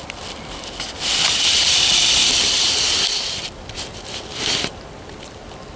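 Yorkshire terrier–poodle puppy gnawing a chew toy right at the microphone: a crackling, rustling noise lasting about two and a half seconds from about half a second in, then a shorter burst near the end.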